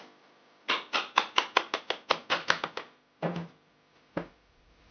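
A quick run of about a dozen sharp wooden taps, about five a second, then two separate knocks. These are wooden boards and strips being tapped and knocked together as a saw blade is set into a wooden sharpening jig.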